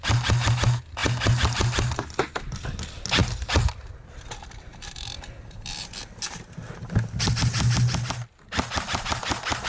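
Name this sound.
airsoft gun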